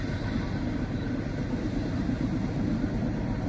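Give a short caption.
Lead units of a heavy freight train, GE diesel-electric locomotives, approaching and passing beneath.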